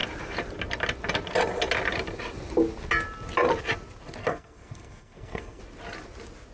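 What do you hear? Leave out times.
Small metallic clicks and scraping of a prop-nut wrench and the outdrive's propeller nut being unscrewed from the splined propeller shaft.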